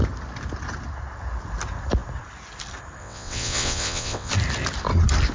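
Footsteps and rustling through dry forest-floor litter, with two sharp cracks early on and the rustling growing louder near the end.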